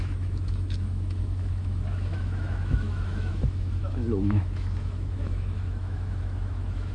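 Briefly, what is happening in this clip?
A steady low rumble.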